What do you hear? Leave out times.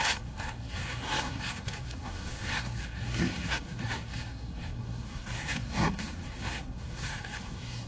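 Yellow-gold diamond tennis chain being moved about by hand on cloth: its links and stone settings click and rub in quick, irregular ticks, a few of them louder, over a steady low hum.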